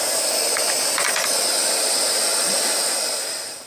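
Hand-held gas torch flame hissing steadily, with a few light clicks about a second in; the hiss fades out near the end.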